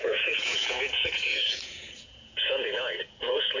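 A weather-forecast voice speaking over a radio, sounding thin as through a small speaker, with a short pause about two seconds in.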